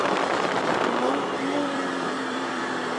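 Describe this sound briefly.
Race-prepared 1973 Datsun 240Z's inline-six engine heard from inside the cockpit, pulling hard with its pitch rising through the gears.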